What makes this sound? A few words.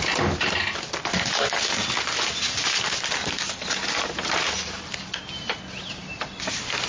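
knocks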